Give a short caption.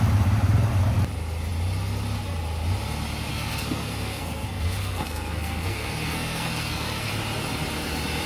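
Off-road 4x4 truck driving, its engine running low and steady.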